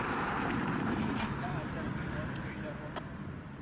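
A car driving past, its noise swelling to a peak about a second in and then fading away steadily.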